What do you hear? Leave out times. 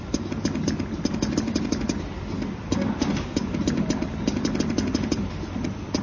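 Multi-colour PVC dispensing machine running as its needle head moves over the mould: a steady mechanical hum with dense, irregular clicking.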